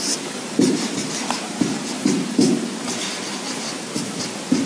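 Felt-tip marker writing on a whiteboard: a faint series of short strokes and taps as letters are drawn.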